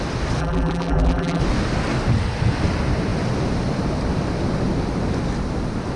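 Ocean surf washing up and running back over a sandy beach, with wind buffeting the microphone.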